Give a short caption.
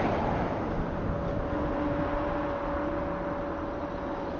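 Kaabo Wolf King GT electric scooter riding at speed: a low rumble of wind over the chest-mounted camera, with a steady electric motor whine whose pitch drifts with speed.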